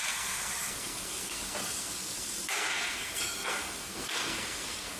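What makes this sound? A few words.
hammer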